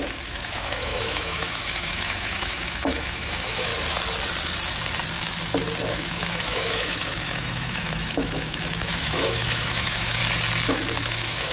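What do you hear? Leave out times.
Sliced ivy gourd and onions sizzling steadily in oil in a kadai while a spatula stirs them.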